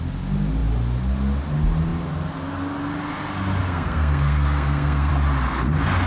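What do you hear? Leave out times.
Honda Civic hatchback with a B20 engine swap and a Yonaka cat-back exhaust driving up, its engine revving up and falling back several times.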